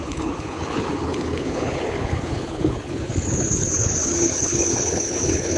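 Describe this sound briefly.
Street traffic: cars driving past on a multi-lane road, their engines humming steadily.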